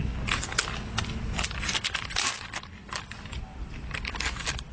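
Plastic self-heating meal pouch crinkling and crackling as hands grip and work it: a run of short, sharp crinkles over a low rumble.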